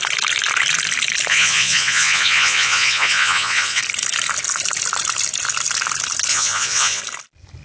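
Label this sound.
trickling water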